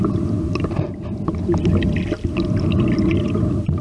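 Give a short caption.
Muffled underwater sound as heard by a submerged camera: a steady churning rumble of water moving around it.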